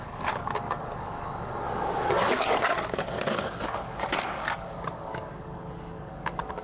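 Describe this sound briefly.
Skateboard on concrete.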